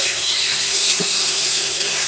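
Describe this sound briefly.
Several 1/8-scale Kyosho Hang-On Racer electric RC motorcycles racing. Their motors whine high, rising and falling in pitch and overlapping as the bikes speed up and slow down.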